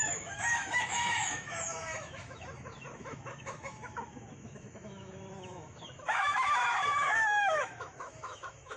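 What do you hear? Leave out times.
Gamefowl roosters crowing.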